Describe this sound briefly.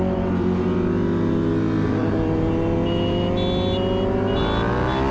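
Kawasaki ZX-6R inline-four engine under hard acceleration from a roll.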